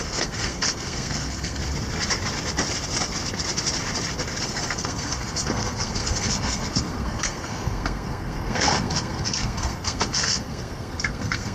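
Nylon outdoor gear being handled and folded, soft irregular rustling and scratching with small taps, louder for a moment about eight and a half seconds in.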